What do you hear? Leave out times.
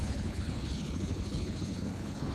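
Helicopter running on the ground.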